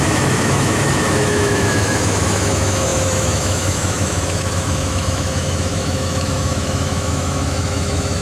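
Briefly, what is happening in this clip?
V6 engine of a custom 1950 Dodge pickup idling steadily just after being started.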